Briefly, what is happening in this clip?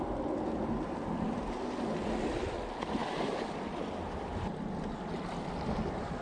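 Wind on the microphone over small, choppy waves washing against the rocks of a seawall.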